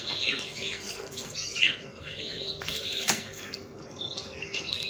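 Many small birds chirping and twittering, their short calls overlapping, with a couple of sharp clicks.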